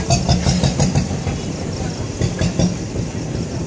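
Metal kebab skewers clinking at a grill: a quick run of sharp clinks in the first second or so and a few more a couple of seconds later, over a steady low rumble.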